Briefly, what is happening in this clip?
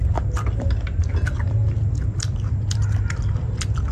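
A person eating boiled snails: chewing, with many small sharp clicks and crunches at an uneven pace, over a steady low rumble.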